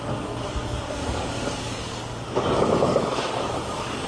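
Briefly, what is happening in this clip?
A wing-body truck's side wing panel being raised hydraulically.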